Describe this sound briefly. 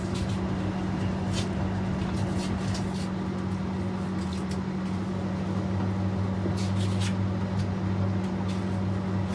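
Hotpoint Liberator 1826 washing machine running mid-cycle: a steady low hum with scattered light clicks.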